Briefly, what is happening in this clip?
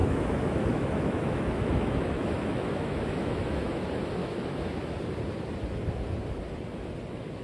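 Ocean surf.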